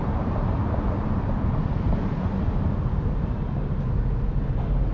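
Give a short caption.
Steady traffic noise from cars driving along a city boulevard.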